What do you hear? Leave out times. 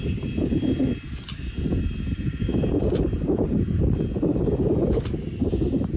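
Learjet 45's Honeywell TFE731 turbofans whining steadily at a distance under heavy gusty wind buffeting on the microphone, with a few sharp clicks.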